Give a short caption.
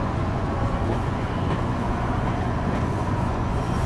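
Passenger train running at speed, heard from inside the car: a steady low rumble of wheels on rail with an even hum.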